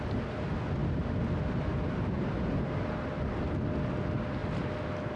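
Wind buffeting the microphone over the low, steady drone of a passing inland motor tanker's diesel engine, with a faint steady hum running through it.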